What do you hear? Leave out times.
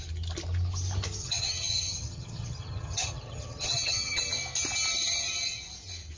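Chickens clucking.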